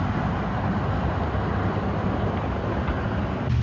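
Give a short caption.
Motor vehicle engines running with a steady low hum over a constant wash of noise.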